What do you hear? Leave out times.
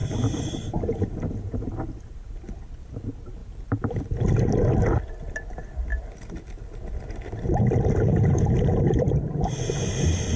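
Scuba diver breathing through a regulator underwater.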